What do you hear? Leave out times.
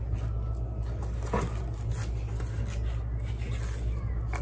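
Small rustles and clicks of hands opening a little sachet and handling what is inside.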